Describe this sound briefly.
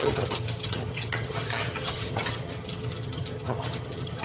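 Electric deep fryer with hot oil sizzling while its steel wire basket and lid clatter and knock against the fryer.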